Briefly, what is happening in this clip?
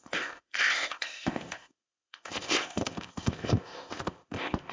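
Handling noise: a rapid run of crackles, rustles and knocks as the boxed USB Wi-Fi adapter and its packaging are handled and moved about on a wooden desk, ending in a couple of single clicks.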